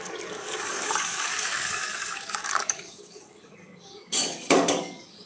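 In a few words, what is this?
pouring water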